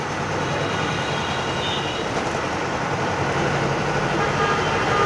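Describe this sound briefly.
Ride inside an Ashok Leyland Stag minibus in slow city traffic: steady diesel engine hum and road noise, with vehicle horns tooting several times.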